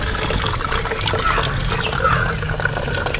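Peel-steeped rainwater being poured from a jar through a steel mesh strainer into a plastic container, trickling steadily through the mesh.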